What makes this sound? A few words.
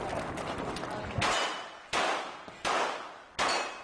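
gunshot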